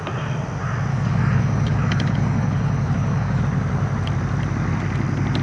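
Steady low rumble of a distant vehicle, swelling slightly after a second or so, with a few faint ticks over it.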